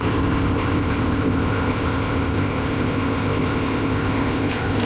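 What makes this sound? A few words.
mechanical hum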